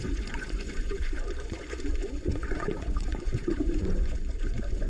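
Underwater water noise during a night dive: a steady deep rushing of water with dense crackling and bubbling over it.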